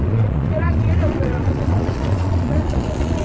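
A steady low rumble with faint voices of people in the background.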